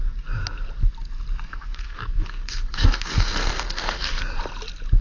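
Water sloshing and splashing, with scattered sharp knocks and a steady low rumble; the splashing grows louder about two and a half seconds in.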